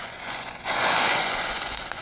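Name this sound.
cricket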